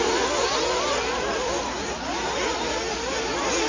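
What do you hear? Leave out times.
Several 1/8-scale RC buggies' small nitro engines screaming at once, each revving up and falling back over and over as the cars race around the track, their pitches sliding over one another.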